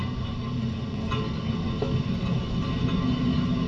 Dual contact microphone recording of a electricity pole. Wind and clanging of electrical wires can be heard resonating through the pole.